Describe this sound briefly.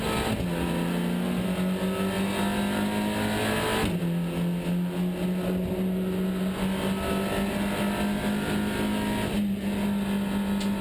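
SEAT Supercopa race car's engine heard from inside the stripped, caged cabin, running hard at high revs on track. The pitch holds steady for long stretches and drops briefly several times as the driver lifts, brakes or shifts.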